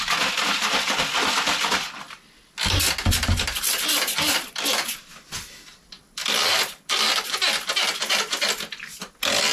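A plastic trigger spray bottle of water and peppermint oil being shaken hard, the liquid sloshing and rattling inside, in several bouts of a few seconds with short pauses between.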